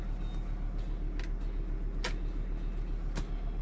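VW T4's five-cylinder engine idling steadily, heard from inside the cab. Three light clicks, about a second apart, come as a smartphone is pushed into a dashboard holder.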